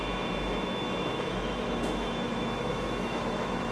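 Steady whir and hum of running computer and test equipment, with several faint high, steady tones over an even noise.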